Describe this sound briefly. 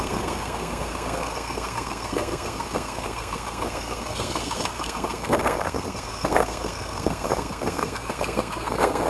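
Diesel tractor engines working under load while pulling ploughs through stubble, a steady heavy running sound with knocks and rattles.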